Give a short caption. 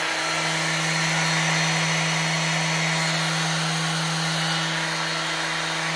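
Makita 9045B orbital finishing sander running free at full speed with no load, a steady motor hum and whine.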